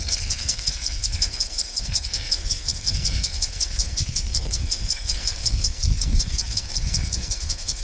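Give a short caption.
Irrigation sprinklers spraying water, a steady hiss with a rapid, even high ticking.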